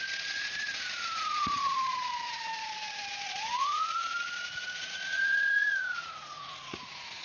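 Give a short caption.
Scattered firework pops and bangs.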